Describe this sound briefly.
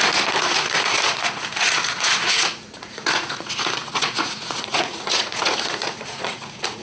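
A paper envelope being torn open by hand.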